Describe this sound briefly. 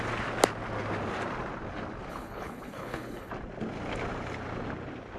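Wind buffeting the microphone and water rushing along the hulls of a racing catamaran under sail, over a low steady hum.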